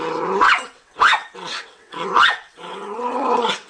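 Schnauzer barking at a rabbit through a window: about four sharp barks, with longer drawn-out growls between them.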